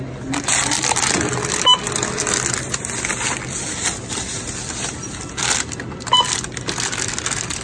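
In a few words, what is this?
barcode scanner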